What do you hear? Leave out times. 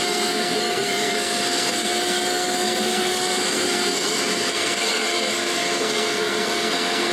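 Vacuum cleaner running steadily with a whine.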